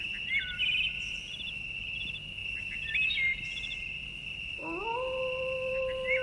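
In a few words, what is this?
howl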